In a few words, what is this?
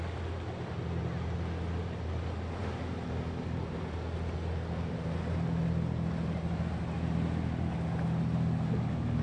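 motorboat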